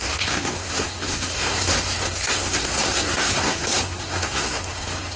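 Clear plastic bag crinkling and rustling as it is pulled open and worked off a pair of slippers, with several sharper, louder crackles, the loudest a little under a second apart around the middle.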